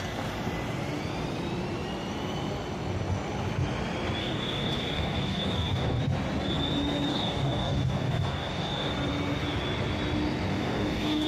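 Low-floor articulated city trams passing on a curve, their wheels giving a high steady squeal from about three seconds in, with rising whines in the first few seconds and a few low thumps, over the steady noise of street traffic.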